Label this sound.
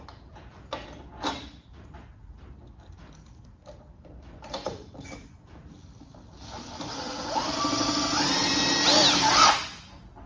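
drill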